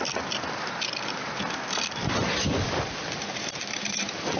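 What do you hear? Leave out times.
A hand-held metal scriber scratching and clicking against the foot of a log post as the post is scribed to fit the stone beneath it. The scrapes and light metallic clinks come at irregular moments.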